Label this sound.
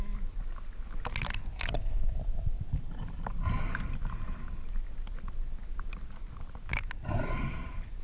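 snorkel breathing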